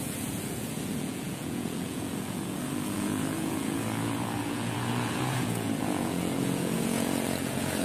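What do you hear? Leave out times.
Noisy road traffic from the street beside the lake.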